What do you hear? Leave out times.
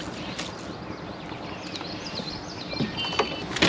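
Small boat on the water.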